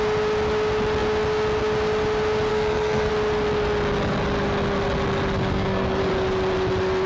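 Motorcycle engine holding a steady cruise, one constant drone that drops slightly in pitch about halfway through as the rider eases off. It sits under loud wind rush and road noise on the rider's helmet-mounted camera microphone.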